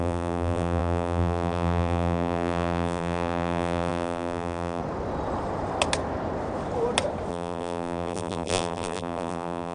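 Steady city street traffic noise heard from a moving bicycle, with a few sharp clicks and taps in the second half.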